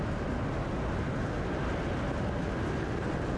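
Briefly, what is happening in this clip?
A car driving along a road: steady tyre, engine and wind noise.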